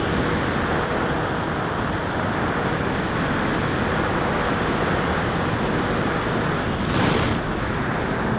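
Airflow rushing over the microphone of the onboard camera on a flying RC model plane: a steady, fairly loud hiss with a brief louder gust about three-quarters of the way through.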